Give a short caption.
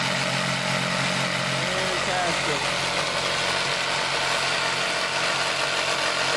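Milwaukee M12 cordless jigsaw cutting across a pine 2x4, its blade running at a steady buzz through the wood.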